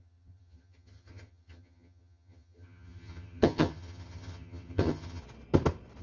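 Clear clip-lock plastic food container handled on a countertop: faint light taps at first, then three sharp plastic clicks in the second half, each a little over a second apart.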